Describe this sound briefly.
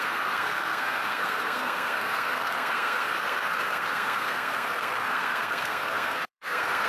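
Heavy rain pouring steadily onto paving and trees, a dense, even hiss.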